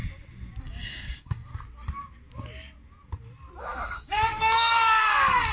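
A person's loud, high-pitched, drawn-out shout during a beach volleyball rally, rising and falling in pitch and lasting about a second and a half near the end. Before it, a quieter stretch with a few short sharp knocks.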